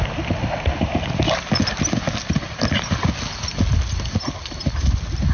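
Hoofbeats of a horse cantering on dry grass turf: a quick run of dull thuds, loudest about one and a half to three and a half seconds in as the horse passes close by.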